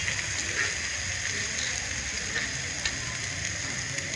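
Cheese omelette frying in a pan, a steady sizzle with a few faint crackles.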